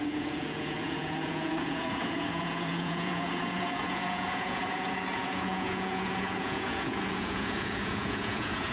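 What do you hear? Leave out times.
A vintage metre-gauge electric train passing close by, its traction motors giving a slowly rising whine over wheel and running noise as it gathers speed.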